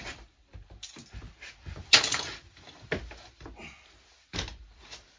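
Thumps, knocks and scuffing as a tri-fold foam mattress is handled and folded up. The loudest knock comes about two seconds in, with another sharp one about four and a half seconds in.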